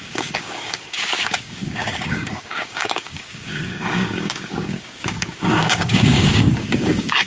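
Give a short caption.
Tigers growling and snarling as they wrestle a prey animal down, with scuffling and thrashing in between.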